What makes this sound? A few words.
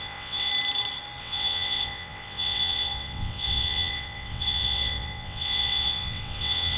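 level crossing bell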